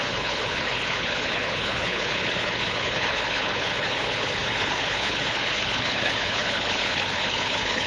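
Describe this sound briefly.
Versatile DT450 quad-track tractor's Cummins diesel engine running steadily as the tractor moves.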